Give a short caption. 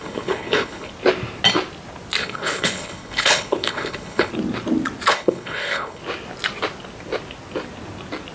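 Close-up crunching and chewing of panipuri: crisp fried puri shells cracking between the teeth in many sharp crunches, with wet chewing of the spicy water-filled puri in between.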